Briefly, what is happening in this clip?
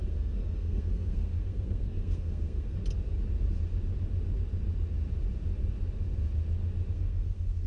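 Cabin sound of a 2020 Subaru WRX STI with a Stage 3 tune and turbo-back exhaust: its turbocharged 2.5-litre flat-four drones low at cruise.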